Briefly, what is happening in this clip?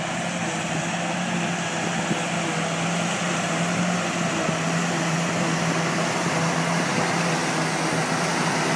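John Deere tractors and a JF 1050 trailed forage harvester working together, with a steady engine drone and a constant whine from the harvester. The sound grows steadily louder as the machines come closer.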